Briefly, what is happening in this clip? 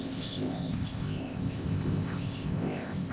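A procession of motorcycles riding past, several engines revving up and down over one another.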